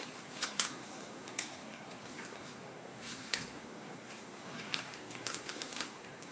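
Thin plastic zip-top bag crinkling in short crackles as it is worked over monstera leaves, a few scattered at first and more frequent in the last few seconds.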